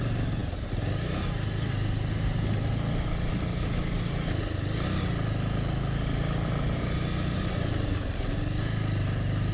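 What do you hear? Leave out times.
Single motorcycle engine running steadily at low speed while the bike is ridden over a rough, rocky mountain track, recorded from on the bike.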